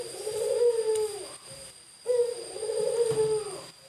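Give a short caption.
Male puter pelung dove (Barbary dove) cooing.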